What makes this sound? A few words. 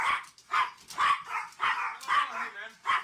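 dog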